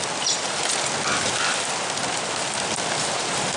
Simpson's Gap, West MacDonnell Ranges, NT, Australia - Wind in the Reeds and Crows in the Sky - Simpson's Gap
A windy morning blowing the reeds by the Simpson's Gap waterhole with Crows flying overhead - DPA 4060 pair, Zoom H4n